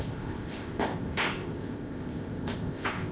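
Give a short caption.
Requeijão being squeezed from a plastic bag onto a pizza: four sharp crackling clicks of the plastic, over a steady low hum.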